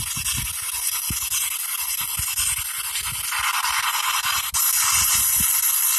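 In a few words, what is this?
spirit box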